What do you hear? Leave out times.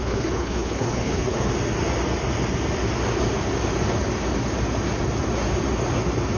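A 135,000 BTU diesel torpedo heater and a handheld propane torch burning together, a steady, deep rushing noise with no breaks, as a cast-iron Dana 60 axle housing is preheated for welding.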